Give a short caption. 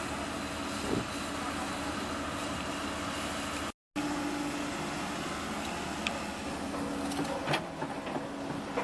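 Komatsu PC130F hydraulic excavator's diesel engine running steadily under working load as the boom and bucket move, with a pitched whine that comes and goes and wavers up and down, and a few short knocks.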